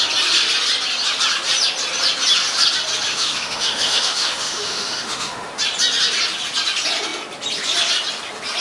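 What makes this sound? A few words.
bird flock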